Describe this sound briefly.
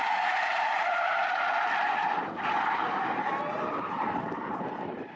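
Car tyres squealing in long, wavering screeches as a sedan drifts sideways at speed, broken by a few sudden drop-outs.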